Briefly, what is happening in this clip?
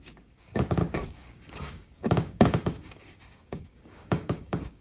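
Knife blade scraping and prying a sticker label off a glass drawer-insert panel, in irregular short scratchy strokes, with light knocks and clicks as the glass and tool shift on the board beneath.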